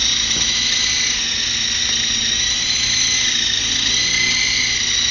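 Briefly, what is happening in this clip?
Radio-controlled model helicopter in flight, giving a steady high-pitched whine that wavers slightly in pitch.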